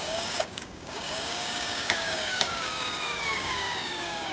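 Power drill driving a 10 cm wood screw into a timber frame. A short burst comes first, then about a second in a longer run whose motor whine falls steadily in pitch until it stops near the end. Two sharp clicks come partway through.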